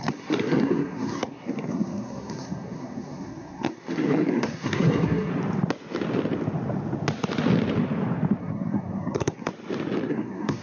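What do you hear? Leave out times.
A 25-shot consumer firework cake firing shot after shot.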